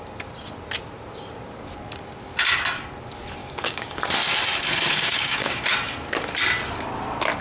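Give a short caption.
Someone pushing close past dry shrubs on foot.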